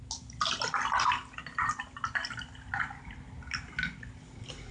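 Juice being poured from a plastic bottle into a cup, gurgling and splashing in uneven bursts, the strongest about a second in.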